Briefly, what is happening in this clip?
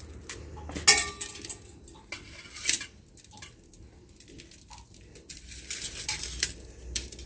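Boiled potatoes mashed with a small steel bowl pressed onto a steel plate: irregular clinks, knocks and scrapes of steel on steel with the potatoes squashing underneath.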